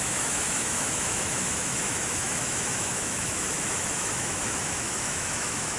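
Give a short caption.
Lady Evelyn Falls, a broad curtain waterfall on the Kakisa River, giving a steady, loud rush of falling and churning water.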